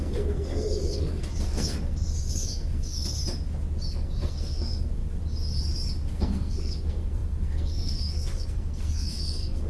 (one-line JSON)
{"title": "Courcelles, Belgique - Abandoned factory", "date": "2018-08-05 07:20:00", "description": "Into a very huge abandoned factory, some doves shouting because I'm quite near the nest and the juvenile birds.", "latitude": "50.45", "longitude": "4.40", "altitude": "116", "timezone": "GMT+1"}